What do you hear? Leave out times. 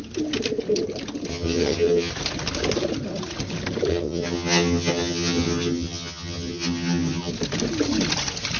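A flock of domestic pigeons cooing, many coos overlapping one after another, with scattered clicks and knocks.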